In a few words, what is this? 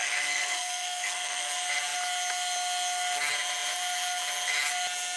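wood lathe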